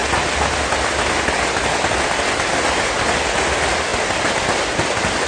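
Heavy battle ropes swung in an hourglass pattern, sliding and slapping across artificial turf: a steady, dense rustling hiss.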